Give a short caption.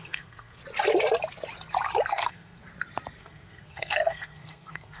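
Water poured and splashed over a stone grinding mortar (aattukal) as a hand rubs the wet stone clean, in several separate splashes.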